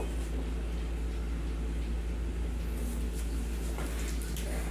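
Steady low hum of a window-type air conditioner running, with a few faint soft ticks a little before the end.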